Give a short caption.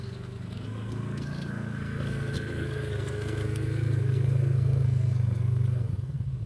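Polaris RZR XP 1000 side-by-side's twin-cylinder engine running while it plows snow and drives up close.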